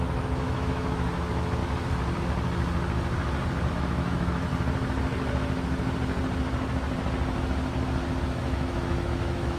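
Steady engine drone under a constant rushing noise, its pitch shifting slightly about halfway through.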